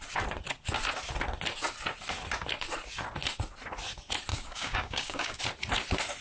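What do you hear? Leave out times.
Pages of a large hardback book turned quickly by hand, one after another: a continuous, uneven run of paper flips and rustles as each thin page is lifted and swung over.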